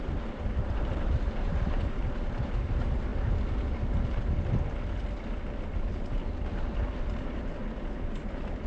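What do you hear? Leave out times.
Bicycle rolling over a herringbone brick-paved street: a steady low rumble of tyres and frame vibration on the bricks, with wind buffeting the microphone.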